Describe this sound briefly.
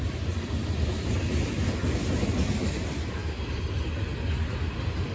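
Freight cars of a Norfolk Southern manifest train (tank cars, hoppers, a lumber-loaded centerbeam flatcar and gondolas) rolling past close by: a steady rumble of steel wheels on the rails.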